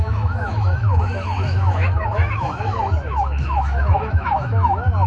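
Emergency-vehicle siren in yelp mode: a fast, repeated rising-and-falling wail, about three cycles a second, that slows into a single long rising wail near the end, over a steady low rumble.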